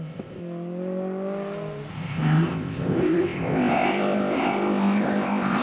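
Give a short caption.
Historic rally cars, among them a Porsche 911 and a BMW E30 M3, passing one after another at full throttle. The engines rev up and drop back again and again through gear changes and braking, with short lulls between cars.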